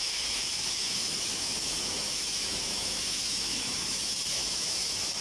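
Steady high-pitched hiss with no other sounds in it.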